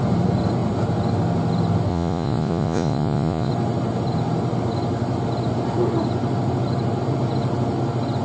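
Steady low electrical hum from a variac-fed step-up transformer supply loaded by a toaster oven's heating elements, as the voltage is cranked up and the draw climbs from about one to over three kilowatts.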